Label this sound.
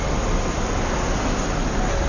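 traffic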